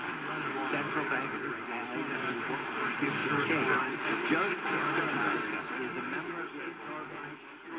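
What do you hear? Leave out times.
Speech from a distant AM station on 570 kHz playing through the C.Crane CC Radio EP Pro's speaker.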